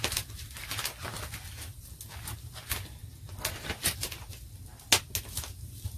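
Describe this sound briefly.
Wood fire crackling in a stone fireplace, with irregular sharp snaps and pops.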